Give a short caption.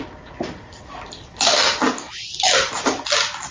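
Crunching and chewing of crispy fried pork belly (crispy liempo) with its crackling skin.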